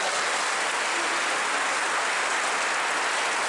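Congregation applauding: steady, even clapping with no break.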